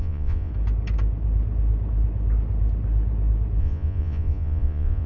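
Idling diesel engine of a Kenworth T680 truck, a steady low rumble heard from inside the sleeper cab. A few light clicks sound over it, mostly in the first second or so.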